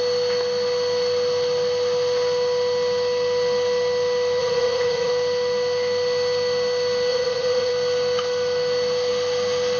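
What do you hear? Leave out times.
A Henry vacuum cleaner running steadily with a constant pitched whine, its hose sucking soil and loose rubble out of the gaps in a stone wall.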